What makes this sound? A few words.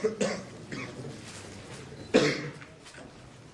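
applause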